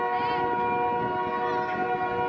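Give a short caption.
Canadian Pacific locomotive's multi-chime air horn sounding one long blast.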